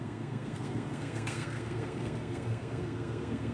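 Steady low rumble of a commercial gas range and its extraction hood, while soaked basmati rice is tipped from a steel pot into a large pot of boiling water, giving brief splashes about one and a half seconds in and again near the end.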